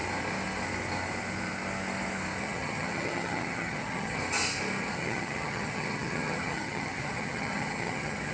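Steady low hum under a background hiss, with one short, sharp hiss about halfway through.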